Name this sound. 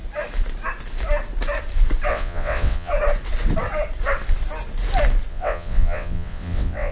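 dog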